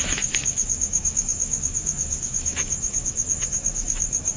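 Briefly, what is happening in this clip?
A cricket chirping in a high, fast, even pulse that does not let up. A few faint clicks of a plastic spoon against the plate as filling is put onto the momo wrappers.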